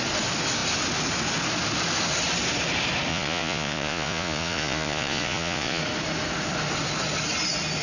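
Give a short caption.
Autorack freight cars of a CSX train rolling past close by: a loud, steady rumble and rattle of steel wheels on rail.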